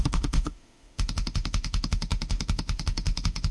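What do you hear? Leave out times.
Typing on a stock GAS67 mechanical keyboard with Akko Starfish switches and Terra PBT dye-sub keycaps, all parts unmodded.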